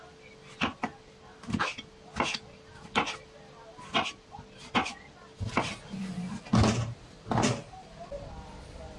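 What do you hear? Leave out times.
Kitchen knife slicing button mushrooms on a plastic cutting board.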